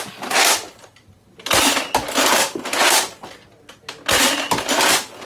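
A spring-powered Nerf sniper blaster being cocked and fired repeatedly: a run of sharp mechanical clacks and air bursts, about nine in all, some in quick pairs.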